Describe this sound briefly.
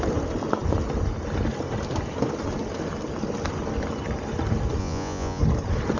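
Mountain bike rolling along a dirt forest trail: a steady rumble of tyres on dirt and wind on the microphone.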